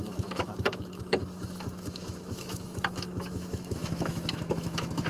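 Small engine of a motorized bangka fishing boat idling with a steady low hum, its pitch dropping slightly about three and a half seconds in, with scattered light clicks and knocks over it.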